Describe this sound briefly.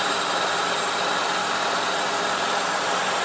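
Kearney & Trecker horizontal milling machine running a 3.5-inch high-speed-steel shell mill through a 0.045-inch finishing cut on a cast-iron face.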